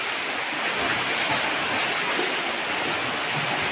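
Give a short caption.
Several children swimming front crawl side by side, their arm strokes and kicking feet splashing the pool water in a steady wash.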